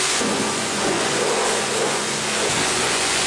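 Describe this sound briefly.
Pressure washer spraying water onto a Jeep's body and wheel.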